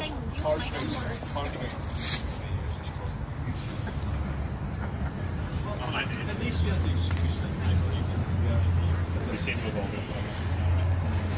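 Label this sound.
crowd voices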